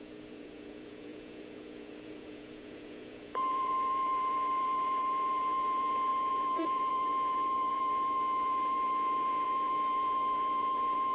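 Emergency Alert System attention signal: a single steady tone of about 1050 Hz, the National Weather Service warning alarm tone. It starts suddenly about three seconds in and stops about ten seconds later, over a low steady hum, with one brief click partway through.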